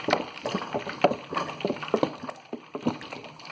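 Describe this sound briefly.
Used frying oil poured from a plastic bottle into a pot of hot oil and melted rosin, the foaming oil bubbling while a wooden spoon stirs with small clicks against the pot.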